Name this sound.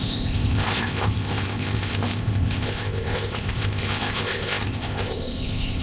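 plastic bag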